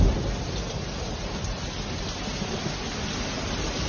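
Steady monsoon rain falling, an even hiss with no change in level. The tail of a low thunder rumble dies away in the first moment.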